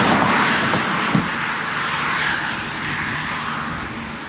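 Steady rushing engine noise of a passing motor vehicle, slowly fading as it moves away, with a brief knock about a second in.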